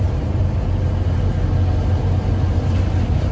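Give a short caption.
Inside a moving Scania OmniCity double-decker bus on a Scania N230UD chassis.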